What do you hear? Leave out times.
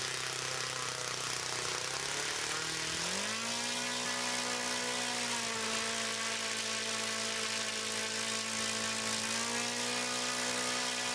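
O.S. FS-200S 2 cubic inch four-stroke glow engine running.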